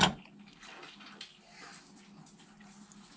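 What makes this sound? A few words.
knife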